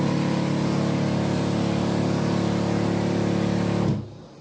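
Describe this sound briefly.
Battery-powered knapsack sprayer running: the pump motor hums steadily under the hiss of liquid sprayed from the lance.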